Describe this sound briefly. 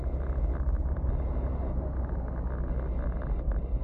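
Steady low drone of a car's engine and tyres on the road, heard from inside the cabin while driving.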